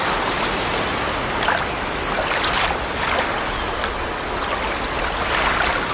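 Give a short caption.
Ocean surf: a continuous rush of water with frequent short splashes as waves break and wash over the shore and rocks.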